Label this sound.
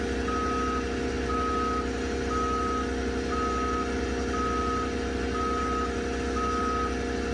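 reverse alarm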